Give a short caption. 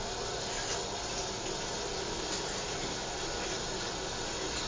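Tap running steadily into a bathroom sink.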